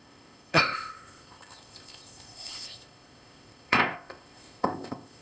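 A drinking glass clinks against the rim of a stainless steel pot with a brief ringing, followed by a soft hiss of a dry ingredient pouring into milk. Near the end come three sharp knocks of the glass against the pot.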